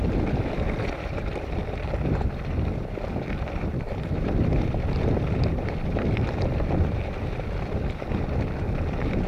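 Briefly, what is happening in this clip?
Steady wind noise buffeting the microphone of a camera carried on a bicycle while riding, a continuous low rush with no distinct events.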